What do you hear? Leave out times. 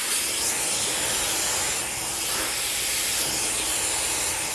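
Handheld hair dryer with a concentrator nozzle blowing steadily, its air rushing through hair held on a round brush. A few soft knocks sound through it.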